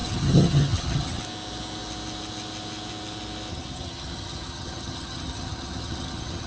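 Tattoo machine running with a steady hum while shading. A brief low thump about half a second in.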